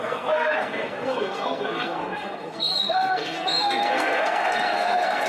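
Referee's whistle blown three times for full time: two short blasts about two and a half seconds in, then a third, longer one. A crowd cheers and its noise swells as the whistle goes, over shouting voices.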